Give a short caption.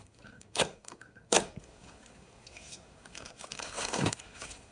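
Slime being pressed and squeezed by hand.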